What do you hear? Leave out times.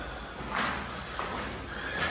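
A person breathing and sniffing close to the microphone: a few short breathy puffs over a low steady hiss.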